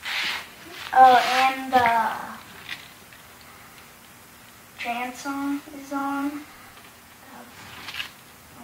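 A person's voice making short wordless hums: one wavering hum about a second in, then three short hums a few seconds later, with a few faint clicks near the end.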